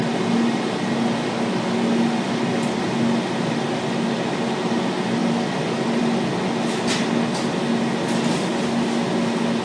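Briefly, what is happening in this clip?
Steady hum inside a Portland Aerial Tram cabin as it travels along its cables, with a constant low tone throughout.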